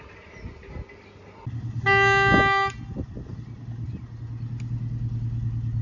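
A narrow-gauge locomotive's horn sounding once for just under a second, a single toot. Under it and after it, a locomotive engine runs with a steady low drone.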